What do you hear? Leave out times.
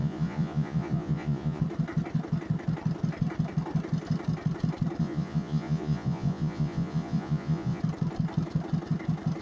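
Small Hebei tractor's engine idling steadily with an even, rapid beat.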